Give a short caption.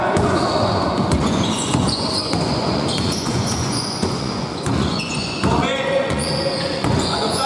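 Basketball bouncing on a hardwood gym floor during a game, with repeated sharp knocks and indistinct players' voices, echoing in a large hall.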